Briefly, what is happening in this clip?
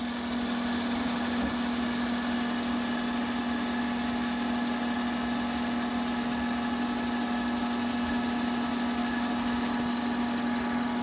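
Phillips gun drilling machine running under power, its drill head feeding along the slide: a steady electric-motor hum with a strong low tone.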